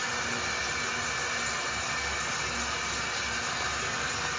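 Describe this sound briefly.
Bathroom tap running: a steady hiss of water flowing into the sink.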